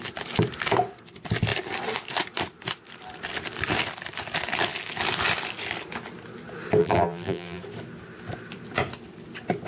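Clear plastic packaging being handled and opened: irregular crinkling and crackling of plastic with sharp clicks and snaps from the hard plastic case, the loudest clicks coming about seven and nine seconds in.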